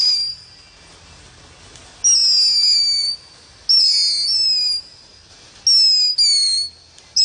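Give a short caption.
Ground fountain firework spraying sparks and letting out seven loud, shrill whistles, some in close pairs.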